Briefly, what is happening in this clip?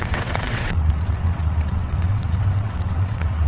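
Driver clubhead striking a golf ball off the tee.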